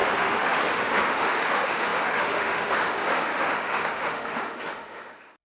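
A crowd applauding, a dense steady clapping that fades away over the last second and stops just before the end.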